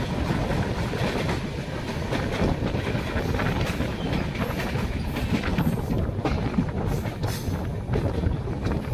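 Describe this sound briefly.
Two passenger trains crossing on adjacent tracks, heard from the doorway of one of them. There is a steady, loud wheel rumble and rail-joint clickety-clack, with the other train's coaches rushing past close by.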